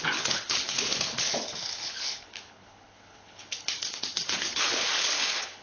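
Bichon Frisé puppies' claws clicking and scrabbling on a hard tile floor as they tussle over a plush toy, mixed with a few short puppy vocal sounds. The scrabbling pauses for about a second and a half in the middle, then resumes.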